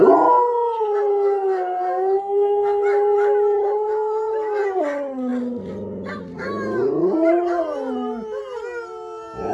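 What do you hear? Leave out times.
Siberian huskies howling: long, held howls that slide up and down in pitch.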